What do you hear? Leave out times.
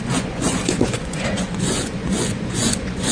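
Hand-held nail file rasping on a gel nail in quick, even, faint back-and-forth strokes, filing down the demarcation line of the old gel before a fill.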